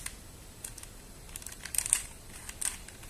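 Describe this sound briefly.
QJ Super Square-1 twisty puzzle being turned by hand: soft, irregular clicking of its plastic pieces as the layers are twisted and realigned.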